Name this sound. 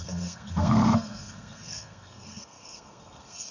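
cricket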